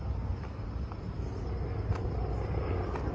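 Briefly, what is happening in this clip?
Outdoor ambience: a steady low rumble, with a few faint clicks now and then.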